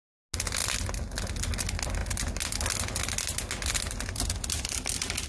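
Dense, irregular crackling and crinkling with many sharp clicks, starting suddenly about half a second in.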